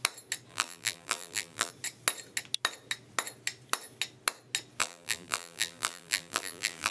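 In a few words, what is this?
chisel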